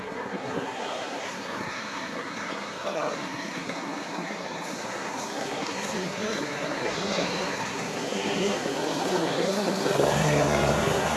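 Heavy construction equipment engines running across the work site, a steady noisy drone that grows louder through the clip, with a steadier engine hum coming in about two-thirds of the way through.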